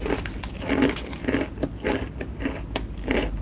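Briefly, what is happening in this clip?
Crunchy cookie being bitten and chewed close to the microphone: irregular crisp crunches.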